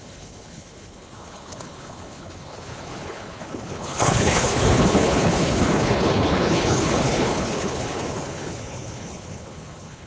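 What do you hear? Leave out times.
Ocean surf on a sandy beach: a low, steady wash of waves.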